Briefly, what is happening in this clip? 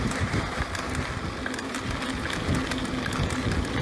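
Mountain bike rolling along a sandy dirt track: a steady rush of tyre and wind noise on the camera microphone, with frequent low rumbles and an occasional knock.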